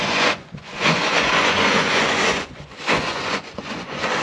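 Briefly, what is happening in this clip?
Knife blade sawing through fibreglass ductboard along a pre-scored circular groove, in several long scraping strokes with brief pauses between them, cutting out a hole for a duct takeoff.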